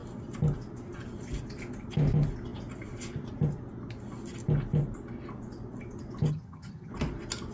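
A hand tool turning a fastener to tighten a wooden shelf into the rack frame gives light, irregular clicks and knocks, about eight in all, the loudest a little over one and a half seconds in.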